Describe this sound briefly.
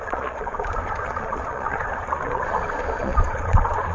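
Muffled underwater sound picked up by a submerged camera: a steady hiss of water with gurgling bubbles from scuba divers' exhalations, and occasional low thumps.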